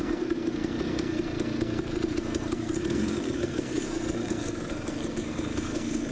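KTM 300 XC two-stroke dirt bike engine running at low, steady revs as the bike rolls down a steep, rocky singletrack.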